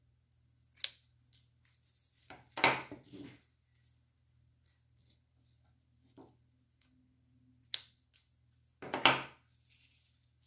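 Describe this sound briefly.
Scissors snipping papyrus stems, with rustling as the cut stems are handled.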